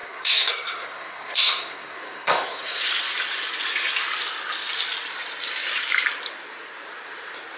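Kitchen scissors snip twice through dried shredded squid, followed by a knock about two seconds in. Then warm water is poured from a steel bowl into a glass bowl over the squid for a few seconds, to soften it.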